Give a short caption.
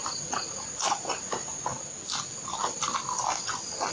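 Close-up chewing and crunching of a raw small round green eggplant (Thai eggplant).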